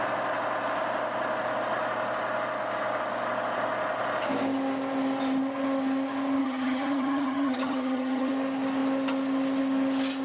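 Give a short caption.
Noodle-making machine running, its rollers and cutter turning out noodle strands with a steady motor hum.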